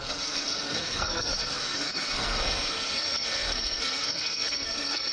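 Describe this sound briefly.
Cordless drill boring through the steel frame of a riding lawn mower.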